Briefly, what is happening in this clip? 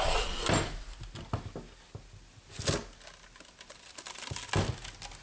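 Plastic knocks, clicks and scraping as a headlight lens is pried away from its housing while the oven-softened sealant is still warm.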